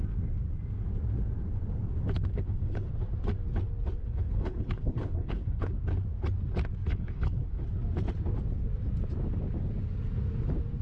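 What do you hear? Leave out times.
Riding noise from a moving bike: a steady deep wind rumble on the microphone.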